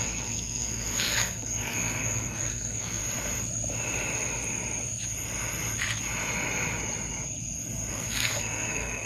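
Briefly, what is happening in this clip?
Night insects calling outdoors.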